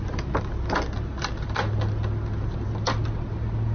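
Sharp plastic clicks and snaps as a rigid clear Funko Pop protector case with locking tabs is handled and pried open. The clicks come irregularly, the loudest about a second in and again about three seconds in.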